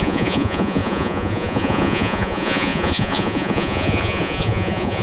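Steady wash of wind and small waves lapping against a kayak hull, with a single sharp click about three seconds in.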